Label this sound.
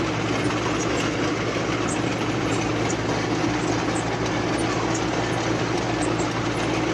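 tractor engine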